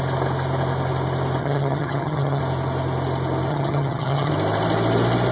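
Light aircraft's piston engine and propeller running at low power, heard from inside the cabin as a steady low hum. About four and a half seconds in, the engine note rises and gets a little louder as it speeds up.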